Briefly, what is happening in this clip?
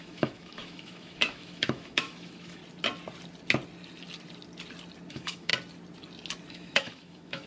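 Wooden spoon stirring taco meat and salsa in a stainless steel saucepan.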